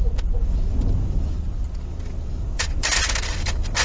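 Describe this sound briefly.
Irregular sharp metallic clinks and knocks as freshly cast lead ingots are knocked and tipped out of their mold trays onto a steel sheet, a few hits much louder than the rest. A steady low rumble runs underneath.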